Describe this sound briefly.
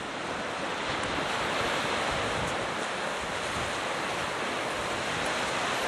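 Small waves breaking and washing onto a sandy beach.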